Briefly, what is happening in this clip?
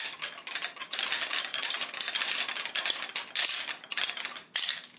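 Many children's wooden rhythm sticks clattering and clicking against each other and the floor in a steady rhythm, two groups playing in canon so the clicks overlap.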